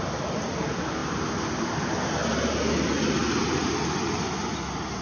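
Steady rumble of a passing motor vehicle, swelling to a peak about halfway through and easing off as it goes by.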